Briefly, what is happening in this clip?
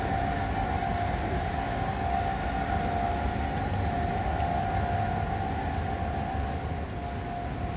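Steady mechanical hum.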